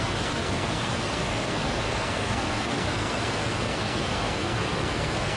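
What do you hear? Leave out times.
A waterfall's falling water rushing steadily, an even, unbroken noise.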